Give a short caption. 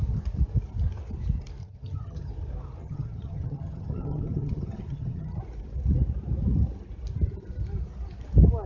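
Low, uneven rumble of wind buffeting the phone microphone while a bicycle is ridden along a paved path, rising and falling in gusts.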